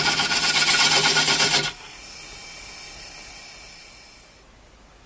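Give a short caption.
Wood lathe spinning a wooden bowl while a bowl gouge cuts the inside, a rapid, rhythmic scraping chatter in two long cuts with a short break and a couple of clicks between them.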